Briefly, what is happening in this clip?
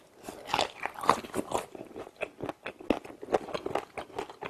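Close-miked biting and chewing of a fried chicken drumstick: irregular crisp crunches of the fried coating, with a few louder bites along the way.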